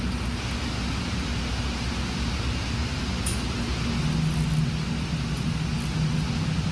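DART light rail car running, heard from inside the passenger cabin: a steady low rumble, with a humming tone that grows stronger about halfway through.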